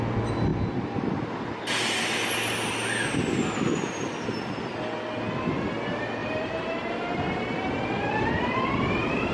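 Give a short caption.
Electric commuter trains at a station platform: a steady running rumble with a pulsing motor hum for most of the time.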